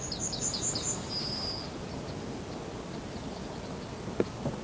Grenzdorf, Ramin, Deutschland - sound of grenzdorf
A little impression of the nature sounds in Grenzdorf, a little village next to the polish-german border. Birds, insects, the wind just doin their thing in this peaceful landscape, far away from the hectics and the chaos of this world...